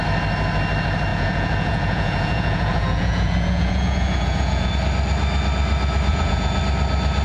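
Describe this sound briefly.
Diesel-electric freight locomotive HLCX 6337 passing close by under power, its engine running with a steady low pulse and a high whine.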